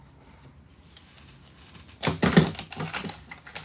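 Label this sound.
knocking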